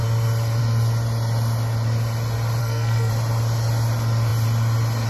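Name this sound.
power sprayer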